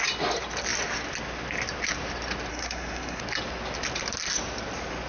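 Light metallic clinks and rattles of a faucet's metal mounting collar and metal washer being worked off its threaded shank and over the braided supply lines, with a few brief ringing chinks about three and a half to four and a half seconds in.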